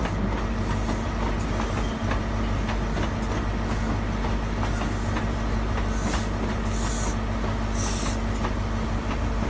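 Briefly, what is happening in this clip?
Diesel train's engine running with a steady low hum and a steady pitch.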